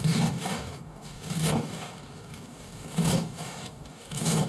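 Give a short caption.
Kitchen knife shredding a cabbage on a cutting board.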